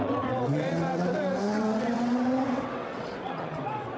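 A motor vehicle's engine revving up, its pitch climbing steadily for about three seconds before it fades, over the murmur of a crowd.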